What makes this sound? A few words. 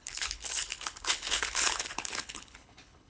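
foil wrapper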